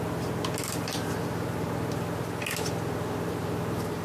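A few small, sharp clicks and taps, three or so, over a steady low hum.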